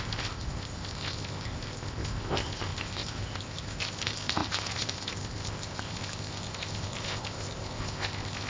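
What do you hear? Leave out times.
Water from a plastic watering can sprinkling steadily onto soil, a faint continuous pour with a few sharper splash ticks.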